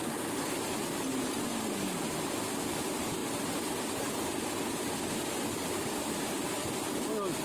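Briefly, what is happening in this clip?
Steady rushing water of a stream or small waterfall, an even noise without rhythm, with a few faint voices in the background.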